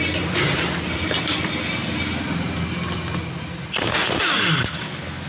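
A few light metal clinks of loose bolts being handled, then about four seconds in a power ratchet spins a cover bolt loose on a motorcycle engine for about a second, its pitch falling as it winds down.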